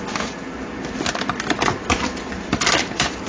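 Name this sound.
gas stove igniter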